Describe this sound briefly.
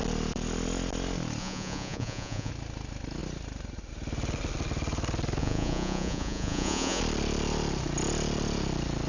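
Dirt bike engine heard up close from the moving bike on a rough trail, running loud with the revs rising and falling several times as the throttle opens and closes, with short easings of the throttle.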